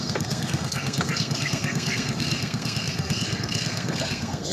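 Small boat engine running with a rapid, even beat. Near the end a louder, steadier engine tone comes in.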